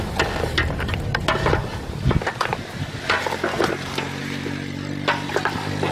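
Meat sizzling in a large aluminium pot over a wood fire while a spoon stirs it, with repeated sharp scrapes and knocks against the pot. A steady low hum comes in about four seconds in and carries on.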